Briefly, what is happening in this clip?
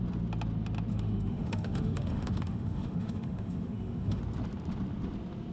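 Car engine and tyre noise heard from inside the cabin while driving slowly. The engine note rises and falls as the car speeds up and slows, with occasional light clicks and rattles.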